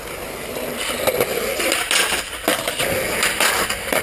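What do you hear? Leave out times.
Skateboard wheels rolling on concrete, broken by sharp clacks of the board popping and landing tricks several times.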